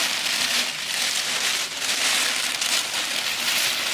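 White tissue paper rustling and crinkling as hands pull it apart and fold it back inside a gift box, an irregular crackly rustle.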